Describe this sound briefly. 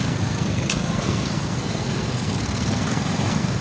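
Busy street traffic: a steady rumble of motorcycle and car engines running and passing, with a few faint higher tones and clicks over it.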